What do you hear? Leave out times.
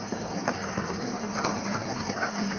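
Thick curry simmering and bubbling in a kadhai on a gas stove, a steady hiss over a constant low hum, with small scattered clicks from a metal spatula stirring against the pan.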